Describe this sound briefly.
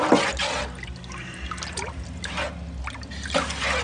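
Hot water tipped from a pail into a plastic eel-holding tank, pouring and splashing in irregular bursts.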